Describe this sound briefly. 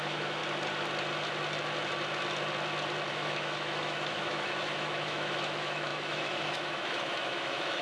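LeBlond engine lathe running under power while the tool takes a cut along a steel shaft, turning the hex corners off the stock; a steady machine hum and cutting noise.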